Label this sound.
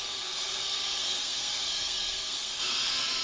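welding arc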